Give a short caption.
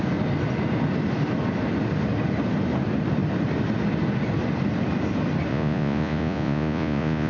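Double-stack intermodal freight train's well cars rolling past in a steady, dense rumble and rattle, with a faint high wheel squeal held underneath.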